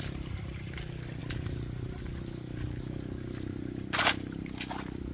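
Footsteps on a path about twice a second, with one louder scrape about three and a half seconds in, over a steady low rumble. A thin, steady high tone runs underneath.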